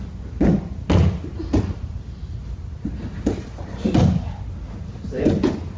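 Dull thumps and slaps of bodies and hands hitting a foam grappling mat during a jiu-jitsu roll, a handful of separate knocks with the loudest pair about half a second in and another about four seconds in.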